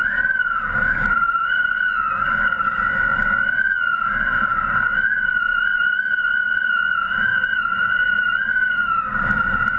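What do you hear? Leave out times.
Wind on a kite's rig and camera: a steady high whistle that wavers a little in pitch, over a low wind rumble on the microphone.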